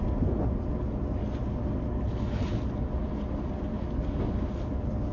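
Steady low drone of a ship's machinery at sea, with wind and water noise and a few steady hum tones; a brief rush of hiss comes about halfway through.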